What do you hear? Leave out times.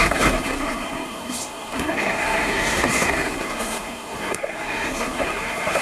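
Electric motor and gear whine of a Traxxas E-Maxx RC monster truck, picked up by the truck's own onboard camera, rising and falling in pitch as the throttle is worked while it drives over grass and dirt.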